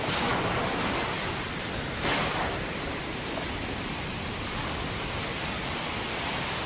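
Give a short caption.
Storm at sea.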